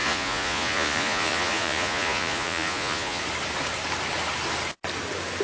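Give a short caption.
Steady rush of flowing river water.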